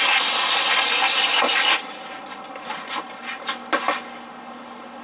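Aerosol can of mass airflow sensor cleaner spraying in one steady hiss of about two seconds. A couple of light knocks follow about three and a half seconds in as the can is set down on a plastic step stool.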